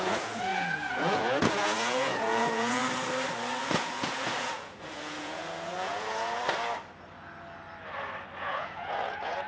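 Drift car engine revving hard, its pitch swinging rapidly up and down, with tyres squealing as the car slides. It is loudest for the first seven seconds, then drops off.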